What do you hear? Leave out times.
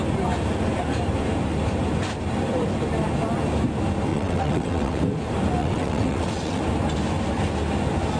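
Airliner cabin noise: a steady drone of engines and rushing air, with faint voices over it.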